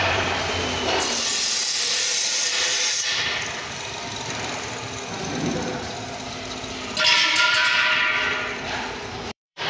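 Metalworking noise from steel frame fabrication: the steady hiss and crackle of welding, with a louder, harsher power-tool burst starting suddenly about six and a half seconds in and fading out shortly before a brief cut to silence.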